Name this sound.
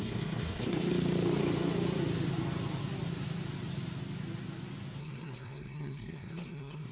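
vehicle traffic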